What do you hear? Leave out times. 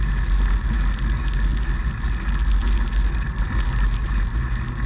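Steady loud rumble of a fatbike riding over packed snow, picked up by a handlebar-mounted action camera: the wide tyres rolling and the mount's vibration and wind noise on the microphone.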